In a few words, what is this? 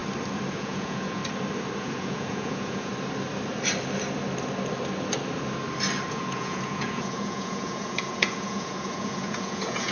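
utensil on plate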